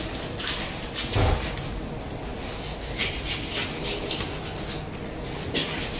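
Knife cutting into a raw bone-in pork shoulder on a plastic cutting board: faint scrapes and soft clicks, with one sharper knock about a second in.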